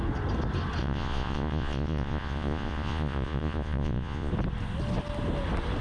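Wind rushing over the camera microphone on a road bike riding at speed: a loud, steady rumble.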